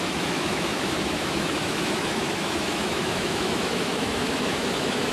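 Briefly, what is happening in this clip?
Steady rushing of a mountain stream's water, an even hiss that holds unchanged throughout.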